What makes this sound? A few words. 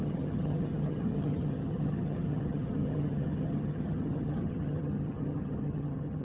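airplane cabin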